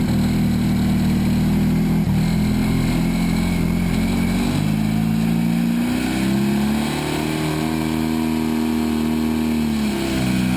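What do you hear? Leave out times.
Off-road vehicle engine running as it is ridden over sand, its pitch shifting with the throttle.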